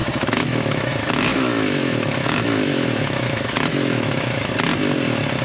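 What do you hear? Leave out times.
GasGas SM700's single-cylinder engine revving through an SC-Project CRS exhaust.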